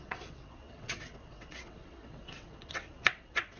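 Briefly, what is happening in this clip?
Kitchen knife chopping a green chili on a wooden chopping board.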